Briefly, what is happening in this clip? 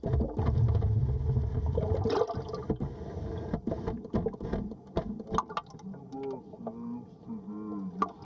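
Seawater sloshing and rushing around the camera, with muffled underwater rumbles.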